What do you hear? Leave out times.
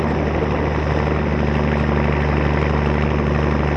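Straight-piped Caterpillar 3406 diesel in a loaded International dump truck, running hard as the truck drives.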